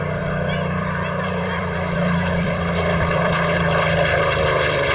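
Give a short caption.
Propeller-driven aircraft's piston engine running loud and steady.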